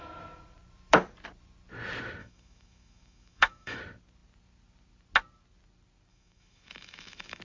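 A record player being worked by hand: three sharp mechanical clicks, two short whirring swells, then fine crackle from the stylus on the vinyl near the end.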